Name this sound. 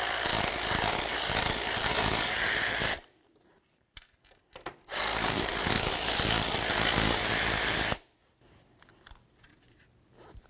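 power ratchet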